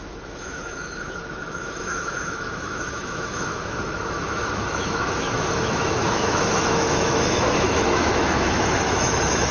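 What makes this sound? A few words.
diesel train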